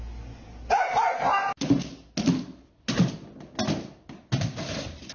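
A dog barks at its own reflection in an oven door, with two short barks near the start. Then comes a run of about seven dull thumps, roughly one every two-thirds of a second, from a dog's paws as it bounds down a wooden hallway floor.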